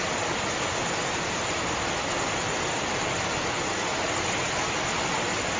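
Steady rush of a waterfall pouring into its plunge pool, an even hiss with no change.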